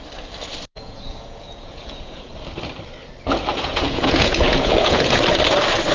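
Mountain bike riding past close by on a dirt forest trail: tyres rolling and crunching over soil and leaf litter. The noise rises sharply a little past halfway as the rider goes by. Faint birdsong is heard before it.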